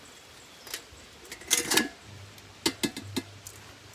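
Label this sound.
grill tools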